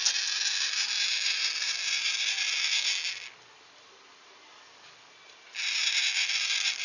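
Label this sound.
gear motor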